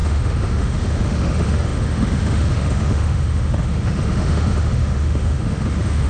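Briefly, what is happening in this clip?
Single-seat turbine helicopter in flight, heard from inside the cockpit: steady, heavy rotor and engine noise with a thin, constant high whine over it.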